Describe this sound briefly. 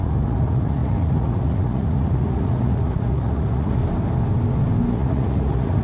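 Audi A3 8P's 2.0 TDI 140 bhp four-cylinder turbodiesel heard from inside the cabin.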